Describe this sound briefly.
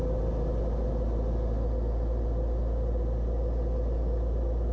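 Cessna 172's piston engine and propeller droning steadily, heard inside the cockpit.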